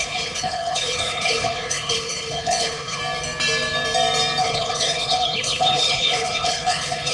Düdingen, Switzerland - Cow Bells Schiffenensee Lake
Recorded with a pair of DPA 4060s and a Marantz PMD661
16 May 2017